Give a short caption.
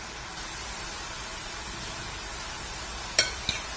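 Murukku deep-frying in hot oil, a steady sizzle.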